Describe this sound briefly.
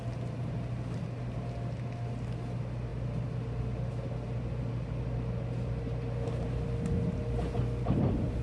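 Inside a Shinkansen bullet-train car pulling out of a station: a steady low rumble and hum of the train under way.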